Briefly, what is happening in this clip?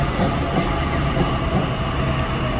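Double-deck electric suburban train running slowly along the tracks: a steady low rumble with a few thin, faint whining tones over it.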